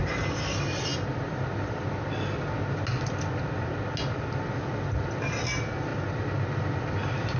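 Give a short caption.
Hand-cranked stainless-steel food mill pressing fresh tomatoes: the blade grinding over the sieve, with a handful of sharp metal clinks and scrapes from the mill and a ladle against the bowl.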